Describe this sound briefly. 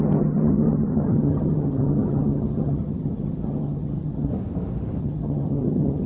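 Thunder from a dry thunderstorm with no rain falling.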